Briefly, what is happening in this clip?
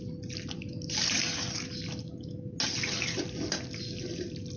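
Cooked spaghetti and macaroni, drained and oiled, being tossed with a spatula in a steel strainer: several short wet squelching swishes, with a few light clicks of the spatula against the metal.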